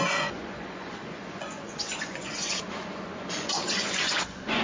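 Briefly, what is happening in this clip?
Water poured from a small glass bowl into a stainless steel kadai, splashing into the pan in a run of short gushes.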